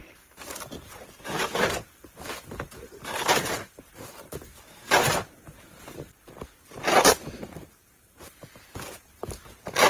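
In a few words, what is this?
handling noise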